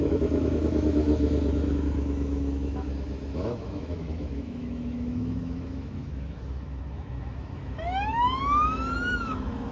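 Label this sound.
car engine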